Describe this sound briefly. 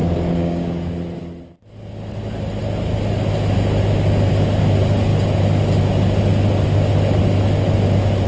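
Piper Warrior II's four-cylinder Lycoming engine and propeller at full takeoff power, heard from inside the cabin as a loud, steady drone through the takeoff roll and climb.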